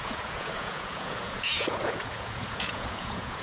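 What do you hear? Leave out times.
Small mountain stream running over shallow rocky riffles: a steady rush of water.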